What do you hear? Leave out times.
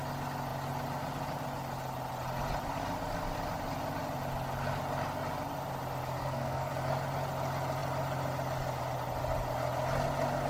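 Tow truck engine running.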